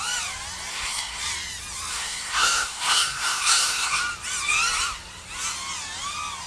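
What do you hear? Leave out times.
Several 5-inch FPV racing quadcopters flying a course, their motors and propellers whining. The pitch keeps rising and falling quickly as the pilots punch and chop the throttle.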